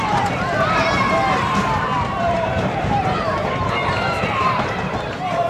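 Many voices shouting and cheering at once: a small football crowd and players celebrating a goal.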